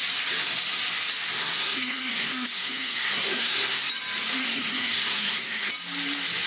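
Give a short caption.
Thinly sliced vegetables (pumpkin, flat beans, radish, potato) frying in hot mustard oil in a steel kadai, with a steady loud sizzle that starts suddenly as they go into the oil. A metal spatula stirs them now and then.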